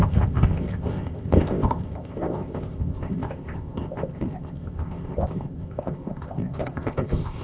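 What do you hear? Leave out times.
Water slapping and lapping against the hull of a small boat, with irregular small clicks from a spinning reel as a hooked kingfish is played on a bent rod.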